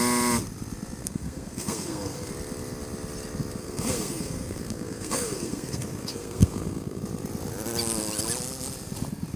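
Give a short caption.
ATV (quad) engine revving up and down repeatedly while riding, its pitch rising and falling over and over, with a rushing hiss and scattered sharp knocks.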